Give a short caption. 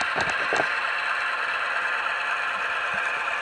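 Tsunami sound decoder in an HO-scale GP38-2 model playing a diesel locomotive engine sound at notch one through the model's small speaker, steady and thin with no bass. Irregular sharp clicks sound through it.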